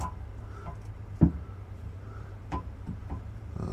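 A few light knocks and clicks from hands working a plumbing fitting overhead, the loudest about one and a half seconds in, over a steady low hum.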